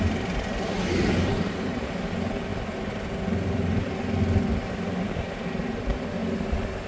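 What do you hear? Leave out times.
Golf cart driving along a paved road: a steady motor hum over road and wind noise.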